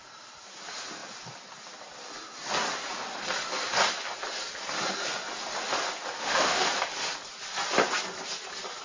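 Rustling and swishing of a British Army Gore-Tex bivvy bag's waterproof fabric as a person wriggles into it and pulls it up over the body, in irregular swishes of varying loudness.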